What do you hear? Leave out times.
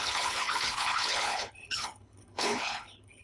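Spoon stirring wet carrot halwa in a steel pan.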